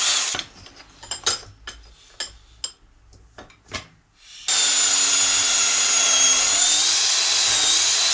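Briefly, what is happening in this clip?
Cordless drill boring holes into a beech-wood dowel.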